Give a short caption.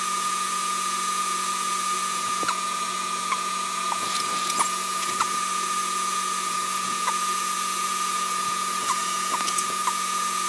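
A small electric motor, like a bench blower or fan, running steadily with a constant high whine over an airy hiss, with faint light ticks now and then.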